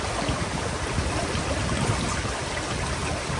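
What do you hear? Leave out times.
Water rushing steadily through an opening breached in a beaver dam and running down the channel.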